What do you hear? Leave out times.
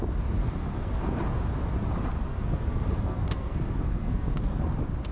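Quad roller skate wheels (Radar Energy 57 mm) rolling over stone paving tiles, a steady low rumble mixed with wind on the microphone.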